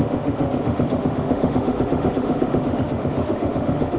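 Domestic sewing machine starting up and stitching at a steady, fast, even rhythm during free-motion ruler quilting.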